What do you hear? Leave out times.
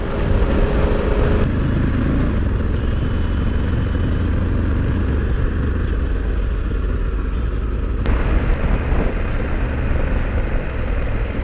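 Honda Africa Twin CRF1100's 1084 cc parallel-twin engine running steadily while the bike is ridden, heard as a continuous low rumble with road and wind noise.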